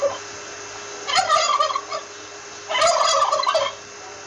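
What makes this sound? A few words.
turkey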